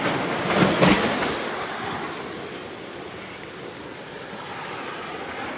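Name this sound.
ocean surf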